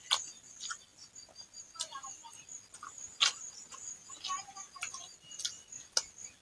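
Eating by hand: fingers mixing sticky rice and greens on a plate and mouth sounds make scattered short wet clicks and smacks, the loudest about three seconds in. A faint steady high pulsing tone runs underneath.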